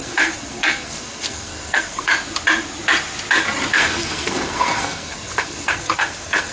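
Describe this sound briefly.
Wooden mallet tapping a wood-carving chisel into a solid wood block, paring out the carving.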